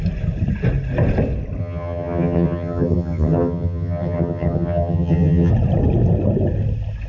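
Underwater ambience: a dense, muffled rumble of moving water and bubbles, with frequent short clicks and knocks.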